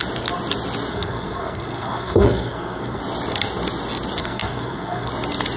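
Small scattered clicks of rubber bands being hooked and pulled over the plastic pegs of a rubber band loom, with one louder low thump about two seconds in.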